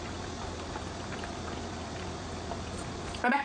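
Soft chewing with a few small mouth clicks while eating a mung bean cake, then one short vocal sound near the end, the loudest moment.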